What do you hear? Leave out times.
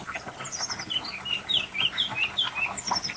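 Common blackbird young begging at the nest as the male parent feeds them.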